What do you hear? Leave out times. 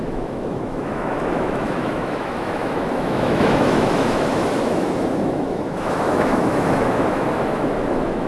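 Sea waves breaking on a sandy beach and washing up the shore.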